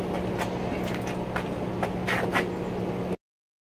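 A steady low hum with a few faint clicks and short chirps, cutting off to silence about three and a half seconds in.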